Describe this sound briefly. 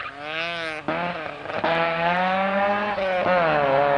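Group N Vauxhall Astra GSi rally car's four-cylinder engine revving hard through the gears, its pitch climbing and dropping with each shift and swinging rapidly up and down through the corners.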